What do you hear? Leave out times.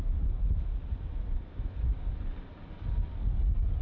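Van's RV-8 aerobatic plane's single piston engine and propeller running through a dive and pull-out.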